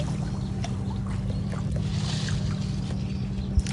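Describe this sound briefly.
Water sloshing and splashing as a fishing net is hauled out of a canal.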